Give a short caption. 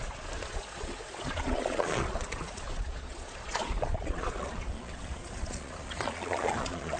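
Canoe paddle strokes and water swishing along the hull on a river, in uneven swooshes, over a low rumble of wind on the microphone.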